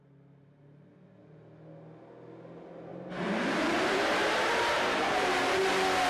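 Ford Mustang accelerating through a concrete tunnel toward the listener: the engine note swells, then goes to hard throttle about three and a half seconds in, loud, with its pitch rising. The sound cuts off abruptly about a second before the end, and a quieter engine sound follows.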